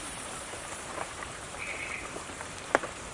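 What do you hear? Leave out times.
Pot of noodle soup simmering, a steady bubbling hiss.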